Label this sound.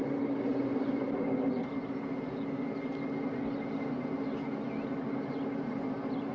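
mechanical hum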